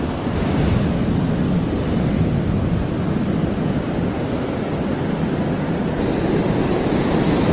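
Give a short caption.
Ocean surf breaking and washing up a sandy beach, with wind rumbling on the microphone.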